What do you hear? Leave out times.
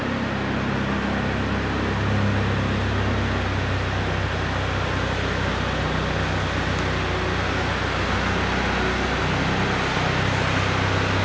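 A steady low mechanical hum under an even hiss, with no change in pitch.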